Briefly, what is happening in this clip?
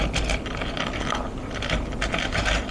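Pomeranian puppy eating dry kibble from a plastic bowl: rapid crunching and clicking of chewing, with its muzzle and tongue scraping the bowl.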